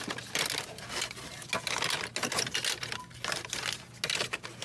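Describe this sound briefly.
Hands rummaging through a box of hard plastic Easter egg tongs on card-backed tags, the pieces clicking and rattling against each other in quick, irregular taps.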